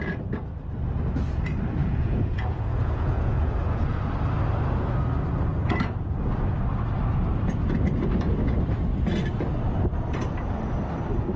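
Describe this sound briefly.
Flatbed trailer strap winch being turned with a winch bar, its ratchet pawl clicking in a long run of regular clicks as the cargo strap is tightened.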